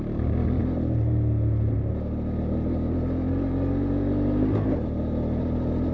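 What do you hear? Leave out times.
Honda XL750 Transalp's 755 cc parallel-twin engine accelerating through the gears.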